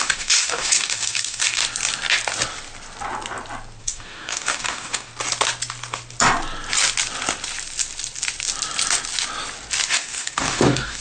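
Clear plastic wrapping crinkling and tearing as it is pulled off paper-wrapped penny rolls by hand, in irregular sharp crackles.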